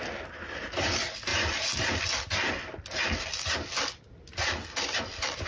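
Kittens scratching and digging in granular cat litter in a plastic litter box: a quick run of scraping, rustling strokes, several a second, with a short pause about three and a half seconds in.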